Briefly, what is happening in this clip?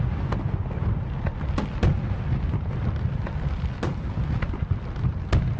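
Fireworks display: a dense, continuous barrage of aerial shell bursts, rapid bangs over a steady low rumble.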